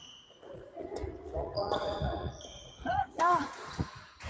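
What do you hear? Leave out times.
Badminton doubles rally on an indoor wooden court: rackets hitting the shuttlecock and feet thumping on the floor in a string of sharp hits, with short high squeaks from sneakers sliding on the court.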